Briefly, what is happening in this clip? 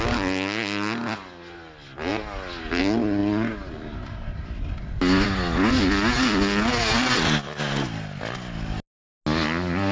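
Motocross dirt bike engine revving hard and dropping off again and again as it is ridden over jumps and through rough ground. The sound comes from shots cut together.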